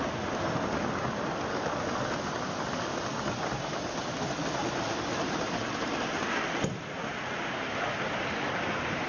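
Model freight train rolling along the layout's track, its wheels making a steady rushing rumble. A sharp click sounds about six and a half seconds in, and the sound is a little quieter afterwards.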